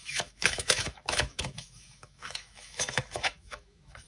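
A deck of oracle cards being shuffled by hand: a quick, irregular run of card flicks and snaps that thins out toward the end.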